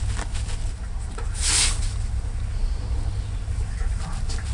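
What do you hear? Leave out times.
Small scattered clicks and scratches from a Eurasian red squirrel handling and gnawing a nut.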